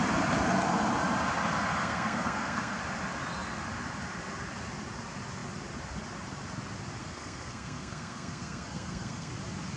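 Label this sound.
passing vehicle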